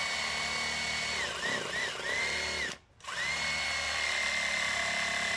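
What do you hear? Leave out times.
Cordless drill running at speed, boring through a thin plastic drink bottle.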